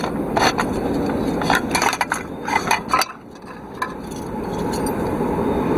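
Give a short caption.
Metal clicks and scrapes as a British Army No. 7 cooker, a brass pressure stove in a metal case, is handled.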